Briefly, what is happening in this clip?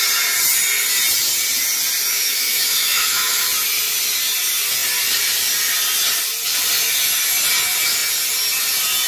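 Handheld angle grinder cutting through stainless steel pipe, a steady harsh grinding whine.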